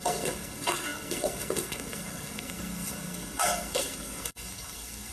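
Tabby cat eating dry kibble from a plastic tray: irregular crunching clicks, with the two loudest a little after three seconds in.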